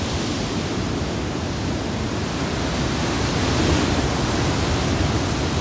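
Ocean surf breaking over rocky shore ledges: a steady rushing wash of water that swells a little about four seconds in.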